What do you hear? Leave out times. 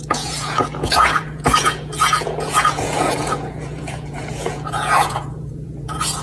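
A utensil stirring and scraping thick, stiff dough in a ceramic bowl: irregular scrapes with a few sharp knocks against the bowl, in spells with short pauses between.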